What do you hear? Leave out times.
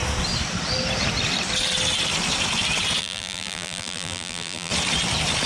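A few clicks as the spinning rod is cast.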